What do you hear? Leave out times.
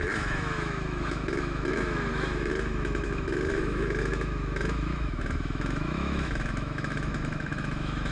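Off-road dirt bike engine running on a rough woodland trail, revving up and down as the throttle is worked, with scattered clattering knocks from the bike.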